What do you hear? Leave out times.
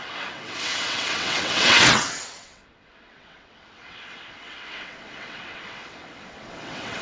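A downhill skateboard passing at high speed.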